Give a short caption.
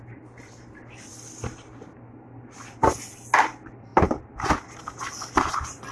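Cardboard box inserts and dividers being handled and fitted into a packaging box.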